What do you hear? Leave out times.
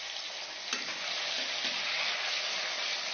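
Turmeric-coated whole fish frying in hot oil in a wok-style pan.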